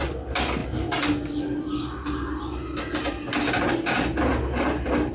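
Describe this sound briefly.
Fast metallic clicking and ticking of hand tools and screws as a new manual window regulator is fastened into a Volkswagen Gol G2's front door frame.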